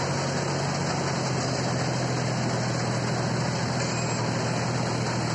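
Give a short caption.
Mini combine harvester running steadily while cutting paddy: a continuous engine drone with the harvesting machinery working, loud and even throughout.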